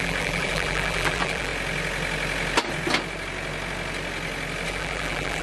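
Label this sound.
tractor engine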